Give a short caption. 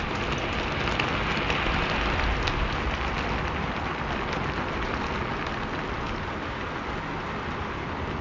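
Steady rainfall.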